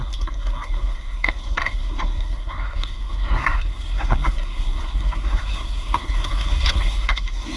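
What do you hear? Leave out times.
Hobie 16 catamaran under sail, its hulls rushing through choppy water with frequent small splashes, over a heavy rumble of wind buffeting the camera microphone.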